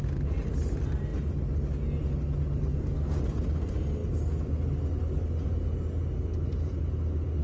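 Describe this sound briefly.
Steady low rumble of a car's engine and tyre noise on a rough road, heard from inside the moving car's cabin.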